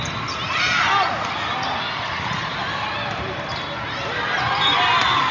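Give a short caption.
Din of an indoor volleyball tournament hall with many games going on: balls being struck, with a sharp hit now and then, and players and spectators talking and calling out.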